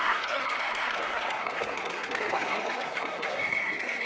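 Spectators clapping in a large hall during a kendo bout, with a drawn-out shout at the start, likely a fencer's kiai. A steady high tone begins near the end.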